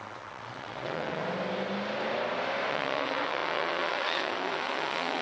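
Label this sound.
car engine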